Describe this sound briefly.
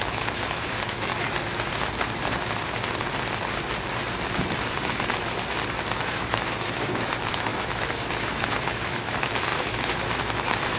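Steady pattering of rain on a surface, an even hiss full of fine ticks.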